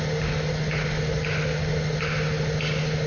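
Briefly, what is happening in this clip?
Raj 14-inch flour mill, driven by a 3 hp electric motor, running steadily with a constant low hum while grinding pearl millet.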